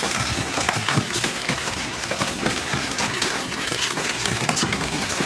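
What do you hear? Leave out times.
Hailstones pelting the water of a swimming pool and the hard ground around it: a dense, steady clatter of splashes and many sharp knocks.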